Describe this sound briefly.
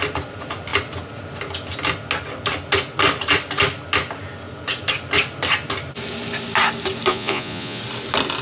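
Wooden spatula scraping and knocking in a frying pan as sausage meat is broken up and stirred with onions and peppers.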